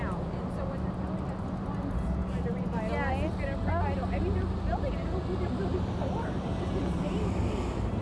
Downtown Halifax, Halifax, NS, Canada - Traffic light tunes
Halifax traffic lights play tunes when they are green for pedestrians to cross. You hear them at many street corners in the center of town.
October 2015